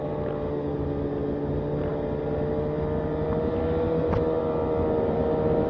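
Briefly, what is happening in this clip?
Snowmobile engine running steadily under throttle, heard from the rider's seat.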